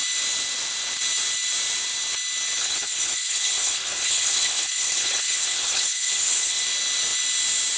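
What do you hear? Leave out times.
Skew chisel taking a light shearing cut across a ring of pink ivory wood spinning on a lathe: a quiet, steady hiss with a thin steady whine underneath.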